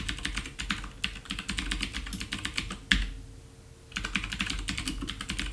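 Typing on a computer keyboard: rapid key clicks for about three seconds, a pause of about a second, then another run of typing.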